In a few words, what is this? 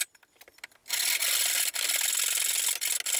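wood rubbing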